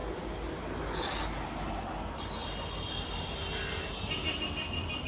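An aluminium plate used as a lid is lifted off a pot of boiling water, with a brief scraping clatter about half a second in, over a steady low rumble.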